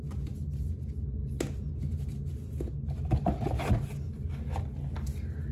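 Eyeshadow palettes being handled and fitted back into their box: soft rustling and sliding with a few sharp clacks, the loudest about three and a half seconds in.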